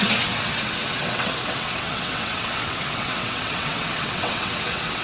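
Moen-style single-handle kitchen faucet turned on just at the start, then water running steadily from the spout into a stainless steel sink. The faucet has just been rebuilt with new O-rings and a new cartridge and is running as a leak test.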